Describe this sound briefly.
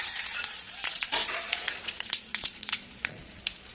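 Pancha phutana (Odia five-spice seeds), dry red chillies and bay leaves sizzling in hot oil in a kadai, with scattered crackles and pops as the seeds splutter: the tempering stage of a curry.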